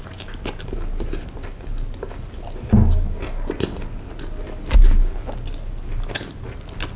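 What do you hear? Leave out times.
Close-miked biting and chewing of a crispy-baked chicken wrap: sharp crunches of the toasted shell at the bites.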